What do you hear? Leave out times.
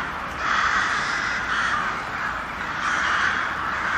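Several crows cawing, their harsh calls overlapping and repeating without a break.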